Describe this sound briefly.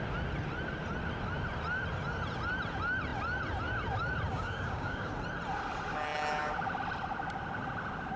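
An emergency vehicle siren sounds over a steady rushing background noise.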